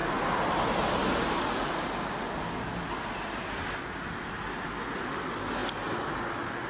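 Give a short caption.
Street traffic noise with a vintage Hiroshima Electric Railway 570-series tram, car 582, running on street track.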